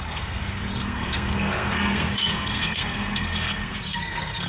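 A few light metallic clicks and clinks as a small steel lock piece is fitted by hand onto a new drum-brake shoe, over a steady low hum.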